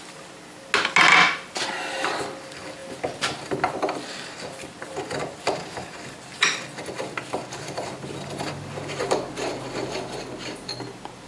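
Metal handling on a Ford power steering gearbox: a loud metal clank about a second in as the breaker bar and homemade socket come off, then light clicks and metal-on-metal rubbing as the loosened threaded part is spun off by hand and lifted away.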